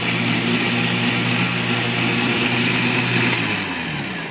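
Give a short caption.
Hi-Winch 9500STD electric winch starting with a click and spinning up, its motor and geared drum running steadily with no load on the cable.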